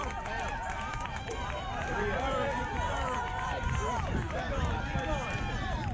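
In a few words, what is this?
crowd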